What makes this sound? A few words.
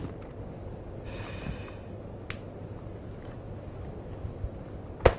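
clicks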